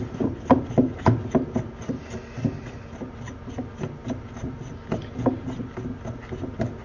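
A brass nut being turned by hand on the threaded tail of a toilet ballcock valve: a run of small irregular clicks and rubbing from the threads and the plastic tank wall, a few a second.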